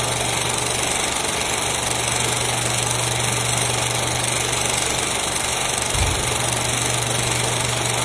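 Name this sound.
transfer noise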